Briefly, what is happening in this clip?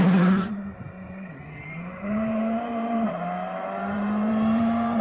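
Skoda Fabia Rally2 Evo rally car's turbocharged four-cylinder engine revving hard through rapid gear changes as it passes close by, with loud tyre and road noise.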